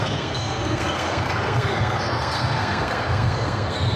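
Basketball game in a gym: a ball bouncing on the hardwood floor and short high squeaks of sneakers, echoing in the hall.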